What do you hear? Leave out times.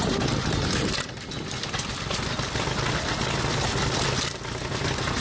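1919 Aermotor 1 hp hit-and-miss gas engine running, with a regular beat of firing strokes.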